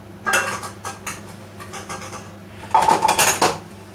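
Dishes clinking and clattering as they are handled and dried with a cloth: a short clatter about half a second in, then a louder run of knocks with a brief ringing tone about three seconds in.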